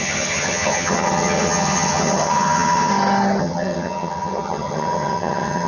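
Xenetech rotary engraving machine cutting a laminated plastic (lamacoid) sign: a steady high hiss with several whining tones that stop, start and change pitch now and then. The hiss drops away about three seconds in, leaving the tones quieter.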